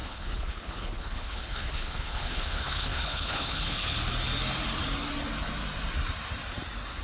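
Street traffic: a car passes, its tyre hiss and engine swelling and fading in the middle, over a steady low rumble.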